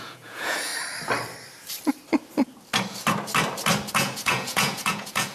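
Dead-blow hammer tapping repeatedly on metal motorcycle exhaust parts: a quick, even run of sharp taps, about four a second, starting about three seconds in. A few metal clinks come before it.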